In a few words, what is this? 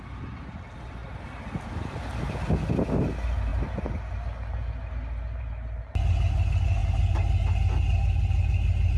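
truck exhaust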